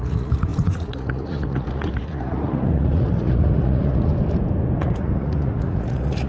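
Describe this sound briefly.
A motor idling steadily, a low hum, under the handling of a magnet-fishing rope and a mud-caked find.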